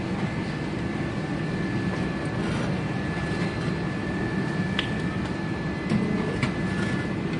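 Steady workshop machine hum with a thin high whine. A few light metal clinks come from the steel cement-tile mould and its metal pattern divider being handled, about four and a half seconds in and near the end.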